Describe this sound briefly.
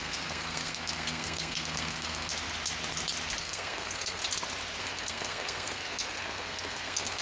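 Steady rain falling on a concrete patio and puddled ground, a dense patter of individual drops hitting the wet surfaces.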